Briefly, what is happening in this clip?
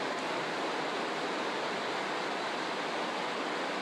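A steady, even hiss that does not change, with no other sounds.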